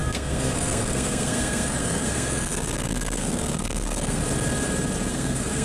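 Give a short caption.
Helicopter engine and rotor running steadily, heard from inside the cabin, with a constant high whine over the rotor noise.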